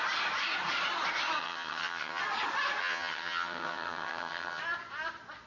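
A large group laughing together in a laughter yoga exercise, many voices at once, loud and dense; the laughter dies away near the end.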